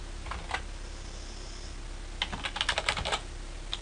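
Computer keyboard keystrokes: two taps about half a second in, then a quick run of keys about two and a half seconds in, over a faint steady hum.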